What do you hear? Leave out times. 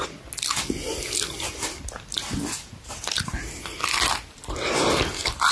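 Close-miked biting and chewing of crispy pizza: irregular crunches and crackles of the crust between the teeth.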